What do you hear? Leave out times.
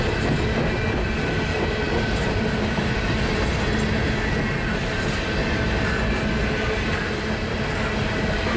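Freight train of open-top coal cars rolling steadily past, a loud continuous rumble of steel wheels on rail with clickety-clack from the rail joints. A steady high wheel squeal rings over it.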